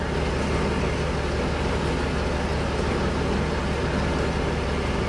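Steady machine noise: a low, even hum under a broad hiss that holds without a break, like an engine or other equipment running.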